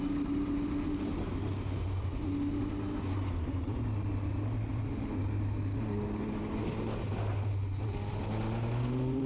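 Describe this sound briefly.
Triumph motorcycle engine pulling along at road speed.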